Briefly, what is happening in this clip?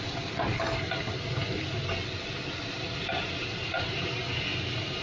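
Chicken, bell pepper and onion stir-frying in a nonstick wok-style pan, a steady sizzle with a few sharp knocks of the spatula against the pan, mostly in pairs.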